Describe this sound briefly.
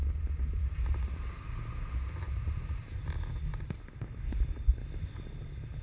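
Wind buffeting the action camera's microphone during a paraglider flight.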